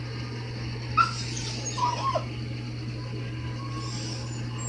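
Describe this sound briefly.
Small scruffy dog whining.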